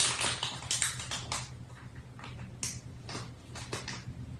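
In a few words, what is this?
rustling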